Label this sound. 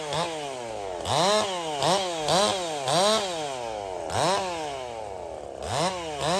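chainsaw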